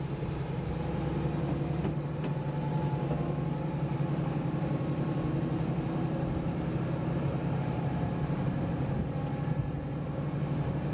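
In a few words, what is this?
tractor engine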